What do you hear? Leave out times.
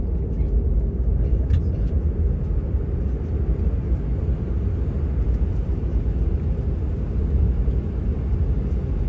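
Airbus A319 cabin noise: a steady low rumble of the engines and airframe, with a faint steady hum on top and a few light ticks.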